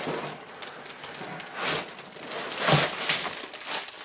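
Plastic bags full of LEGO bricks being lifted out of the box and set down on a table: crinkling plastic with the bricks clattering inside, louder about two and three seconds in.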